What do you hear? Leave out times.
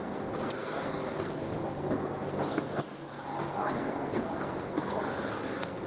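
Automatic pulp egg carton labeling machine running: a steady mechanical hum with frequent clicks and clacks from its feeding and labeling mechanisms.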